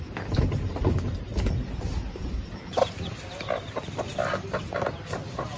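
Chickens clucking in short, repeated calls from about halfway in, after low rumbling with a few knocks.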